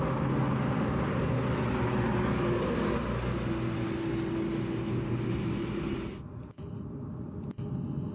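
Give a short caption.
Heavy diesel trucks pulling multi-axle bitrem trailers driving past on a highway, one after another.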